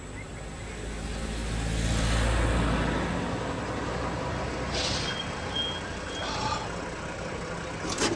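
A Mercedes-Benz box truck driving past, its low engine rumble swelling about two seconds in and then easing off. This is followed by a brief thin high brake squeal as it pulls up.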